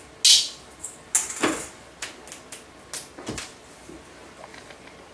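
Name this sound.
syringe and vial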